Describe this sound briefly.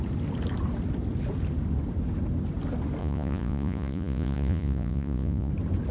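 Steady low rumble of wind on the microphone and calm sea lapping on the rocks, with faint scattered ticks and small splashes.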